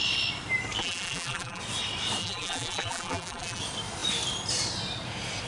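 Birds chirping over light outdoor background, with a few sharp clicks from a brake drum being turned by hand on a Dana 71 axle hub. The drum rolls and then binds, which the mechanic takes as a sign that it is not centered on the hub.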